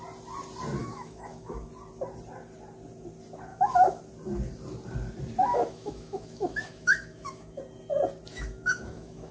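Four-week-old golden retriever puppies whimpering and yipping in short, high cries, scattered and more frequent from about four seconds in.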